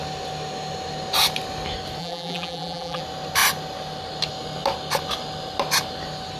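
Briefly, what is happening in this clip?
Aerosol chain lube sprayed in a string of short, irregular squirts onto the metal gearbox gears of an RC tank, over a faint steady hum.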